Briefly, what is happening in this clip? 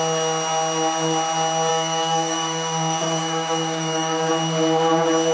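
Corded electric random orbital sander sanding Bondo body filler on a car hood.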